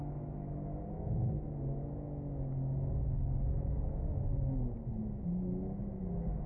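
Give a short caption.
BMW 330's straight-six engine heard from inside the cabin while drifting, the revs rising and falling over and over as the throttle is worked, with a few short stretches held steady.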